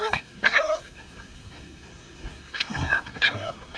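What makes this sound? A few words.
dog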